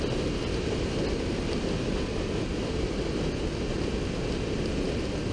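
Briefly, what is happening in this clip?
Motorcycle under way at road speed, heard from a camera on the fairing: heavy wind rush on the microphone over the engine running steadily.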